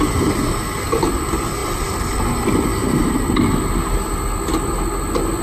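Automatic rotary bottle-loading turntable running with a steady machine hum, with a few scattered light clicks as the empty bottles knock against each other and the turntable's stainless steel rim.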